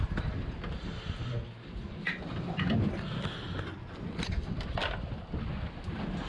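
Wind rumbling on the microphone, with a few sharp knocks and clicks as a fish is held down on a plastic esky lid and tools are picked out of a plastic tackle tray.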